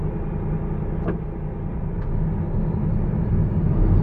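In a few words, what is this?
truck engine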